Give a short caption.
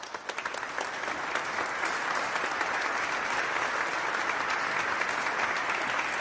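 Crowd applauding.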